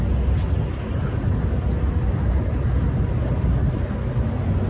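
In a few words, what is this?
traffic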